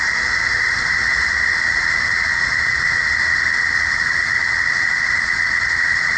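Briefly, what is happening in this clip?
48 V, 2 kW electric mini bike's motor and chain drive whining steadily at cruising speed with a hiss.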